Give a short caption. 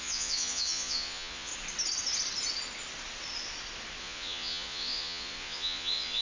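Small birds chirping and trilling: a busy, overlapping run of short high calls, quick pitch slides and rapid trills.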